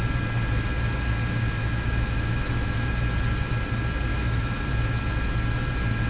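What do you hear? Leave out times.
An opened hard drive running with its platter spinning: a steady low hum with a faint steady whine, and an occasional click, as the read head keeps retrying and gets stuck on fingerprint smudges on the platter, unable to read anything.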